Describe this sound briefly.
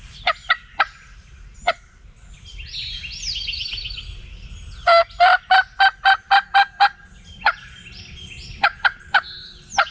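Turkey yelps and clucks.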